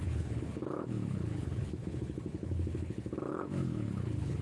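Suzuki GSX-R150's single-cylinder engine running through its gutted stock muffler at a fairly high idle, blipped twice on the throttle, about a second in and again about three and a half seconds in, each rev dropping back to idle.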